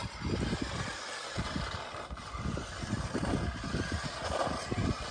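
Radio-controlled toy jeep driving about on a gravel driveway, its small electric motor and tyres running, with irregular low rumbles throughout.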